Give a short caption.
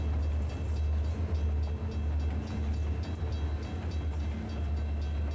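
Freight train passing a level crossing.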